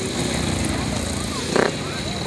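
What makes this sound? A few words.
motorcycle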